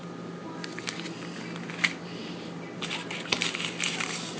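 Small clear plastic bag of nail-art sand crinkling faintly in the hand. There is a sharp tick about two seconds in, and denser rustling as the bag is handled near the end.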